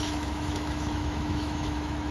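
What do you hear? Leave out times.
Peterbilt 337 garbage truck with a New Way Viper rear-loader body.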